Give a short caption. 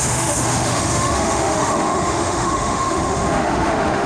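Steel wheels of a long freight train's open-top hopper cars rolling past close by: a steady rumble of wheel on rail with clickety-clack over the rail joints.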